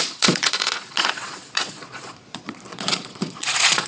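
A man gulping from a plastic drink bottle, the bottle crinkling and crackling in his grip, with clicks and short breaths in between.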